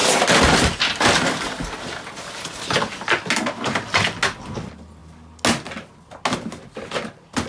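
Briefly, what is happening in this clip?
Rummaging: an uneven run of knocks, bumps and rustling as things are handled and moved about.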